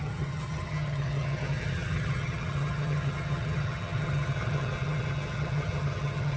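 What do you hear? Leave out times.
Duramax LBZ 6.6 L V8 turbodiesel idling steadily, heard close at the exhaust pipe.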